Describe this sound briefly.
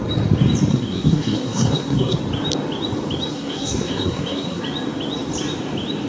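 Woodland ambience.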